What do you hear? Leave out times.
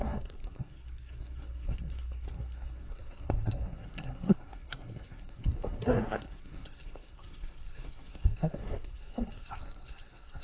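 Underwater sound picked up by a diver's camera: scattered sharp clicks and crackles.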